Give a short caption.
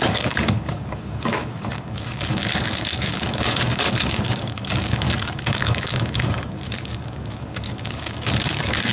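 Trading card packs being torn open by hand, with wrappers crinkling and cards handled.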